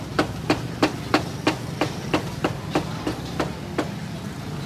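A knife chopping on a wooden chopping block in an even rhythm, about three strikes a second, stopping about four seconds in. A steady low hum runs underneath.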